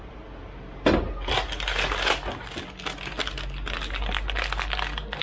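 Hands working on engine pistons and piston rings at a bench: a sharp knock about a second in, then a dense run of small clicks and crinkling rustle as the parts are handled.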